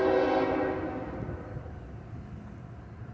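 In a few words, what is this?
train horn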